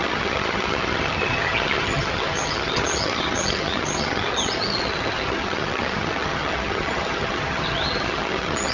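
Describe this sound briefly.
Steady rushing of flowing water.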